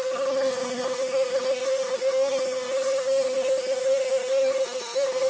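A faint, steady pure tone at 528 Hz, the Solfeggio frequency, played as a background drone, with weaker tones an octave below and above it.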